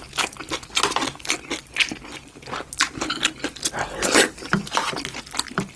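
A person chewing food close to a clip-on microphone: irregular wet crunches and smacks, several a second.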